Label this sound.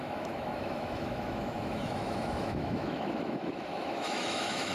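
diesel locomotive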